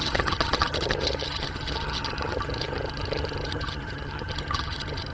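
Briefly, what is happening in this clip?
Motorcycle engine running under way at low speed, heard through a camera strapped to the bike, with wind noise and a steady low rumble.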